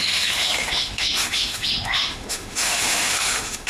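Dry leaves rustling and crackling in several short, irregular spells as they are spread by hand over a soil bed as mulch.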